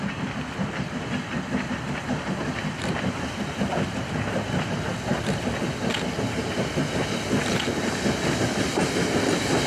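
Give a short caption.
Polson Logging Co. No. 2 steam locomotive blowing its chime whistle, three blasts with the last the longest, as it passes.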